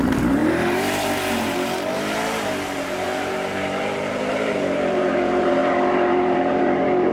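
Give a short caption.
Twin-turbocharged C7 Corvette V8 drag car running.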